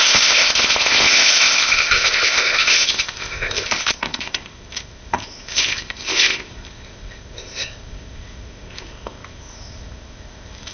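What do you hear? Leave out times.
Small rounded pebbles tipped from a bowl into a concrete pond basin, clattering in several long rushes of many stone-on-stone clicks.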